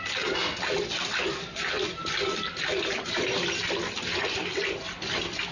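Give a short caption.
Cow being milked by hand into a steel bucket: jets of milk squirting from the teats into the milk already in the bucket, in a steady rhythm of squirts.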